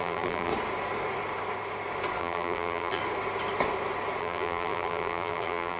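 A pot of creamy orzo in broth simmering on an induction hob: a steady faint hum and hiss, with a few soft scattered pops and ticks.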